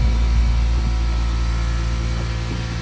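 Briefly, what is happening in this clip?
A motor running steadily with a low, even hum.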